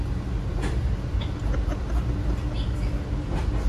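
Steady low rumble of a moving Metra commuter train heard inside a passenger car, with a faint steady hum from about a second in and a few light knocks.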